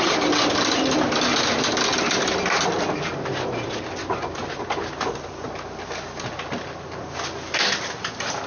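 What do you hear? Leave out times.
Knocks and clatter inside a vehicle's cabin.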